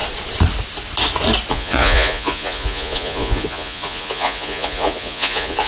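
Small cardboard cube box being opened and handled: a few scattered scrapes and taps of cardboard and paper, with quiet stretches between.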